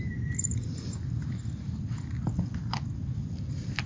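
A few sharp clicks from a handheld training clicker, the loudest about half a second in and two fainter ones near the end, as a Bengal kitten chews food treats, over a steady low background rumble.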